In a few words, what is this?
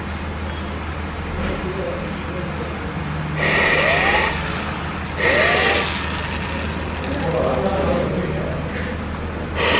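pipe flow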